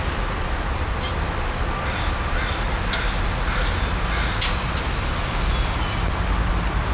vancouver, construction close to bc palace - vancouver, construction close to bc place
early afternoon, workers in a secured road, some wind, some birds, the beeping sound of a construction car driving backwards
soundmap international
social ambiences/ listen to the people - in & outdoor nearfield recordings
new street close to bc place